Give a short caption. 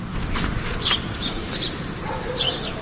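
Small birds chirping, with many short high chirps scattered irregularly throughout, over a steady low rumble.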